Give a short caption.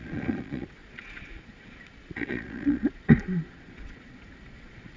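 Muffled underwater noise heard through a camera's waterproof housing.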